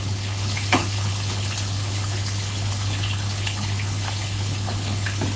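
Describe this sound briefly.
Curry paste sizzling in hot oil in a wok, stirred with a wooden spatula that knocks sharply against the pan a few times, over a steady low hum.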